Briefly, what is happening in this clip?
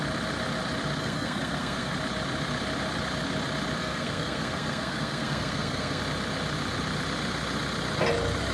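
Diesel engine of a Case backhoe loader idling steadily.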